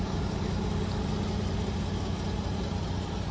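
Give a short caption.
Jaguar F-Type S's supercharged V6 idling steadily.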